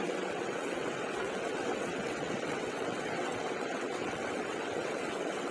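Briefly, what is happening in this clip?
Fast-flowing muddy floodwater rushing and churning in white water, a steady, unbroken rush.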